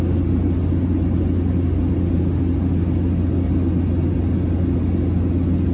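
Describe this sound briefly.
Steady drone of a small propeller plane's engine and propeller in cruise, heard from inside the passenger cabin.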